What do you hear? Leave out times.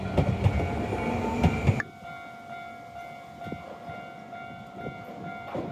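Tokyu Setagaya Line 300-series trams running on the rails.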